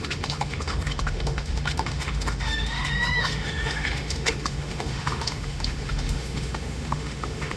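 Chickens clucking faintly in the background, with a pitched call about three seconds in, over a low steady hum and light small ticks.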